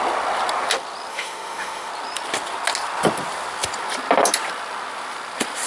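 A few scattered clicks and clunks of battery cables and a 12-volt lead-acid battery being handled as the battery is lifted out of a tractor's battery compartment, the loudest cluster of knocks about four and a half seconds in.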